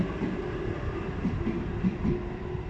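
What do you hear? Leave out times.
Tobu 20400 series electric train pulling out and accelerating away, its traction motors whining in several tones that slowly rise in pitch, over a steady rumble with the wheels knocking on the rail joints.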